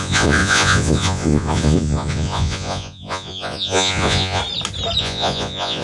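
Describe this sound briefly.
Hens clucking and fussing in a shed, mixed with knocks and scrapes as a wooden door is handled and closed.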